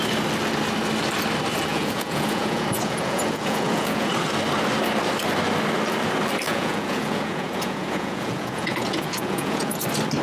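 Steady background noise, then keys jangling with a few sharp clicks near the end.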